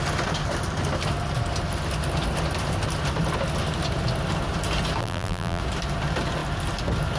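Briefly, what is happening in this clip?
Heavy rain pattering on the roof and windshield of a truck cab, heard from inside: a steady wash dense with sharp individual drop impacts. A low steady rumble runs underneath.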